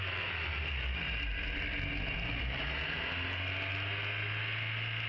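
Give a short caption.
Tigra's four-cylinder petrol engine running with its revs surging up and down on their own, with nobody on the throttle.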